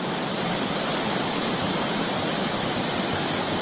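A stream in flood rushing over turbulent rapids, a steady, even rush of water.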